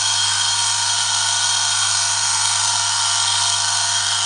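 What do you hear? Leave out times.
Electric motor of an oil friction test rig running steadily, its spinning shaft rubbing metal on metal against a test sample pressed on by a 1 kg weighted lever, in a 5-minute wear test of Amsoil European Car Formula 5W-30 engine oil. It makes a loud, constant low hum with a high, steady whine over it.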